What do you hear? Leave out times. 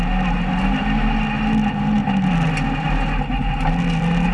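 Opel Astra GSi rally car's four-cylinder engine heard from inside the cabin, driven hard with its revs rising and falling repeatedly, over the steady rumble of tyres on gravel.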